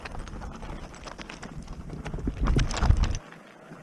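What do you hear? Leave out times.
Mountain bike ridden down a loose, rocky trail: tyres crunching over stones and the bike's chain and frame rattling in a dense clatter, with wind rumbling on the microphone.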